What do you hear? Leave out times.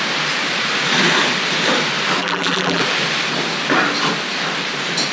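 A handful of short knocks and clinks from rigging a rope and pulley on a garage ceiling while standing on a stepladder.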